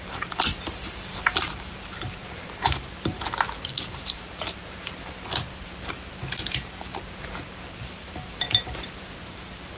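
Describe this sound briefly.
Clear, watery jiggly slime with small beads mixed in, squished and poked by hand in a glass bowl.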